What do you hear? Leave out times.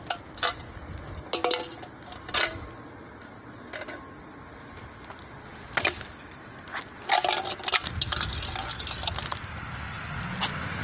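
An aluminium drink can kicked along a concrete sidewalk, giving a sharp metallic clink and clatter with each kick and rattling as it skids.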